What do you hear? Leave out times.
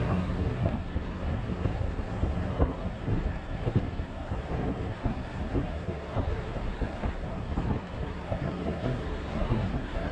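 Riding an automatic scooter in traffic: steady engine and road noise.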